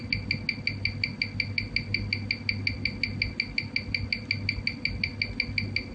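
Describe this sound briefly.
Omega Constellation cal.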